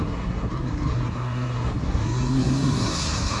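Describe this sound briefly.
Turbocharged 1994 Mazda MX-5 Miata's 1.8-litre four-cylinder pulling through the gears and backing off, with its Garrett GT2554R turbo rising to a high whistle as it spools up several times and the blow-off valve venting when the throttle closes. Wind and road noise rush underneath.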